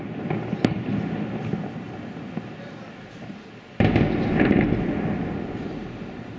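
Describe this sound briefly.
Aerial firework salute shells bursting.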